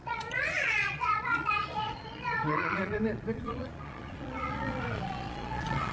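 A young child's high-pitched voice, rising and falling sharply in pitch, for about the first three and a half seconds, then quieter voices over a low steady hum.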